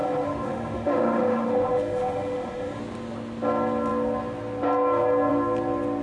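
Church bells of a sanctuary belfry ringing, four strokes of the clapper at uneven spacing of one to two and a half seconds, each tone ringing on long and overlapping the next.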